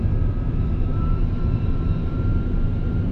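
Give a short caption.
CAT Challenger MT865E tracked tractor running steadily under load while pulling a Vaderstad Carrier 1225 disc cultivator, heard from inside the cab: a dense low engine drone with a steady high whine over it.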